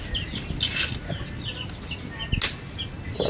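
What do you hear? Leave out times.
Outdoor village ambience: small birds chirping in quick repeated runs, with scattered knocks and clatters from work close by.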